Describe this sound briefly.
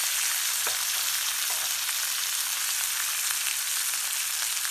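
Marinated pork chops sizzling in a ridged grill pan: a steady high frying hiss.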